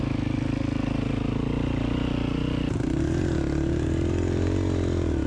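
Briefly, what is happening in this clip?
Dirt bike engine running at low speed, its pitch rising and falling repeatedly with small throttle changes.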